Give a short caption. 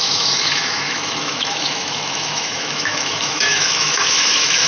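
Sliced onions sizzling in hot oil in a stainless steel pot while a spoon stirs them, clicking against the pot.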